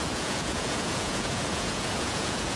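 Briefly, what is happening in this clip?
Waterfall plunging onto rocks into a pool: a steady rush of falling water, filling the whole sound with no break.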